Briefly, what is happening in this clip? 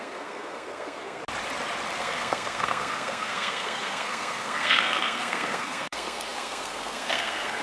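Steady rushing of flowing stream water, with a few short louder sounds on top.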